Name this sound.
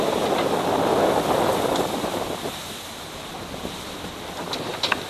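bow wave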